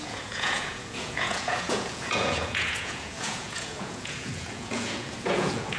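Large-hall ambience of a billiards tournament: background chatter with intermittent sharp clicks of carom balls striking on neighbouring tables, echoing in the hall.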